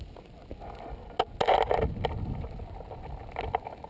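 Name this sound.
lava flow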